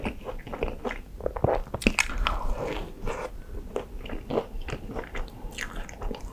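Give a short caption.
A person biting into and chewing crisp Hong Kong egg waffle: many short crunches, close together, with chewing in between.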